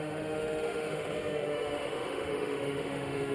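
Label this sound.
paramotor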